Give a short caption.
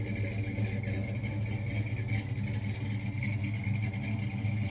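Classic car's engine idling steadily with a low, even rumble, heard close to the tailpipes at the rear bumper.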